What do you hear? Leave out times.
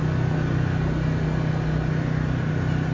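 A steady low mechanical hum, like a motor running.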